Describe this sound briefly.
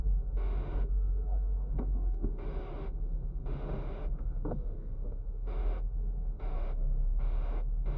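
Car in motion heard from inside the cabin: a steady low engine and road rumble.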